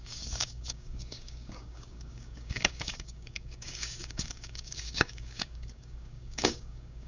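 Trading cards, a plastic card holder and cardboard boxes being handled: soft rustling of card and plastic with a few short, sharp clicks and taps spread through.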